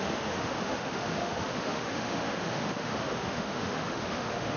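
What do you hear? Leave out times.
Roaring River cascading steadily over a jumble of boulders at a waterfall.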